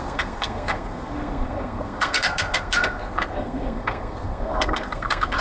On a sunny and cold winter evening, sound of a flag in the wind.